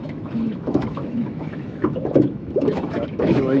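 Indistinct, low talking in short phrases between people in a small boat, louder toward the end, over a steady background hiss.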